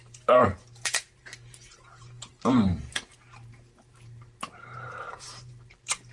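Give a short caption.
Eating snow crab legs: scattered small clicks and smacks of shell handling and chewing.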